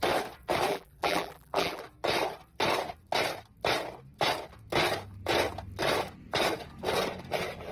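Hard roasted lumps of multani mitti (fuller's earth) clattering in a steel plate as it is tossed back and forth in a steady rhythm, about two rattling strokes a second.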